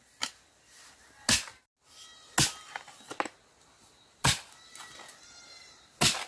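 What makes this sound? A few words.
chopping tool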